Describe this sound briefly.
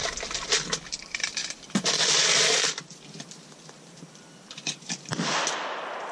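Pistol shots at an outdoor range: many sharp cracks scattered throughout.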